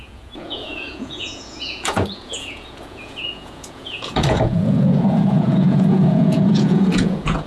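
The sliding side door of a Ram ProMaster-based camper van is rolled shut: a sharp start about four seconds in, then a loud rumbling run of about three seconds that stops just before the end. A sharp click comes about one and a half seconds in, and birds chirp faintly in the first half.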